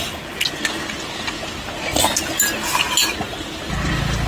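Wooden chopsticks clicking and tapping against a small ceramic rice bowl while eating: a scattering of light clinks, the loudest a little past two seconds in. Near the end a steady low rumble of background noise sets in.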